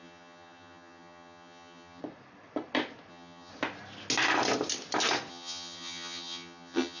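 Metal hand tools being handled and knocked on a workbench. After a quiet start come a few sharp clicks, then two louder clattering bursts about halfway through, and another click near the end.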